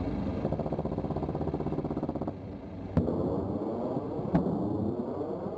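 A helicopter's rotor and engine running with a steady fast pulse, and two sharp bangs of exploding ordnance about two and a half and four seconds in.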